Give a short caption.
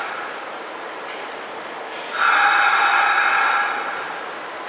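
Compressed air hissing from a stopped Kintetsu electric commuter train.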